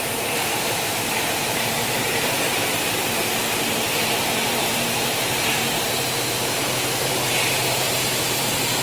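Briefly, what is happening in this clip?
Steady din of woodworking factory machinery: an even rushing noise with a low hum under it.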